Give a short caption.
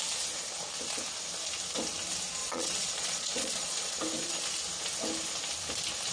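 Chirer pitha balls deep-frying in hot oil in a kadai, a steady crackling sizzle as they cook to golden brown.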